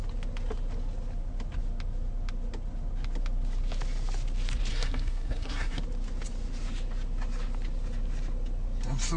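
Steady low rumble and hum of a car cabin, the engine and ventilation running, with faint scattered clicks.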